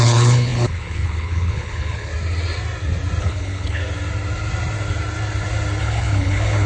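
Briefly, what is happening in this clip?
Off-road 4x4's engine revving hard under load on a hill climb, its pitch wavering.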